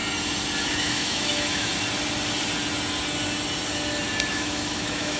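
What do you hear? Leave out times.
Steady background hum and hiss.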